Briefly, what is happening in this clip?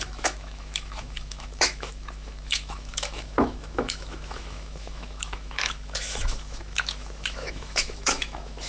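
Close-miked eating of snail curry: chewing and biting, with irregular sharp clicks and crunches, under a steady low hum.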